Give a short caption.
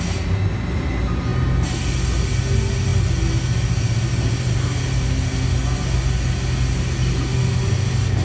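Haas VF-4SS CNC vertical mill running, its spindle head traversing, with a steady mechanical hum and hiss.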